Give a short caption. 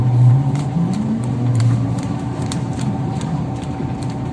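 Inside a Kyiv-12.03 trolleybus under way: steady electric hum with body rattles and clicks.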